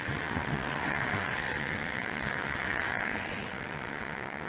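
Wind buffeting the microphone in uneven low gusts, over a steady background hiss.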